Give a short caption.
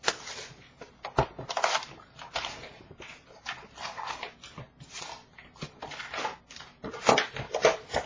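A trading-card hobby box being opened by hand and its wrapped card packs pulled out and handled. The plastic wrap and cardboard make an irregular run of crinkling, rustling and scraping.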